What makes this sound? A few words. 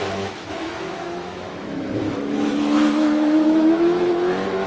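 race car engine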